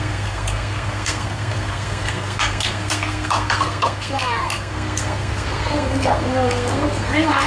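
Chopsticks tapping and clicking against bowls as a family eats, a few sharp clicks in the first half, over a steady low hum. Soft voices come in during the second half.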